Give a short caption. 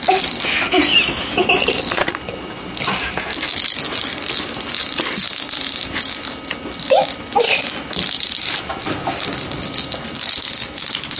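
Irregular rustling, scratching and light clicking as a cat toy on a stick is played with and pet rats move about on carpet by their wire cage.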